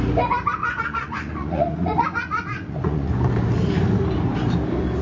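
A compact crawler excavator's diesel engine running steadily, with a person's voice laughing in short pulses from about half a second to two and a half seconds in.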